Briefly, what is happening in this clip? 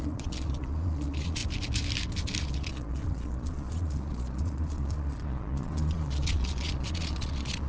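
Cat crunching dry kibble: quick, irregular crunches in clusters, over a steady low rumble.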